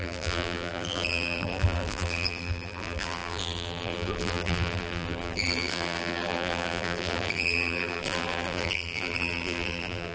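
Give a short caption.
Badminton rallies: rackets sharply hitting a shuttlecock, with short high squeaks of court shoes on a wooden sports-hall floor, all echoing in a large hall. Indistinct voices sound in the background.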